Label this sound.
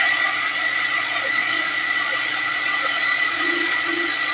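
milling machine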